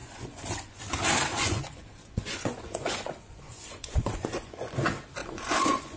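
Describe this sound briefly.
Cardboard shipping box being opened and unpacked by hand: cardboard tearing and rustling and plastic wrapping crinkling, with irregular knocks as the flaps and items are handled.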